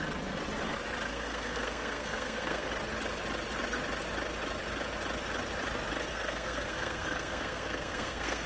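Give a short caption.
A steady vehicle engine running.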